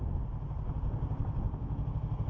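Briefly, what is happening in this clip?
A short vehicle horn toot.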